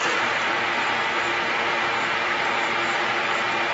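Steady, faint background hiss with a low hum and no distinct events.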